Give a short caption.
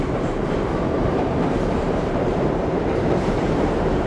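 R62 subway train on the 3 line pulling out of the station.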